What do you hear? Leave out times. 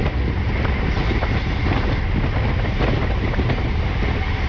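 Steady wind rush buffeting the microphone of an action camera on a road bicycle riding at about 20 mph in a racing pack, with tyre and drivetrain noise underneath and a few short clicks.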